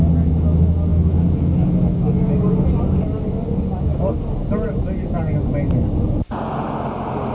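A vehicle engine droning low and steady under voices talking, then, after a sudden cut about six seconds in, an even rushing noise of a boat's motor and wind on the water.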